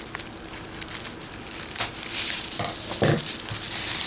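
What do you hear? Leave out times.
Plastic bubble wrap crinkling and rustling as it is handled and cut open with scissors, with a few sharp clicks along the way.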